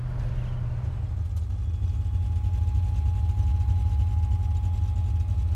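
Car engine running with a steady low rumble that gets louder and slightly deeper about one and a half seconds in. A thin steady whine joins it about two seconds in.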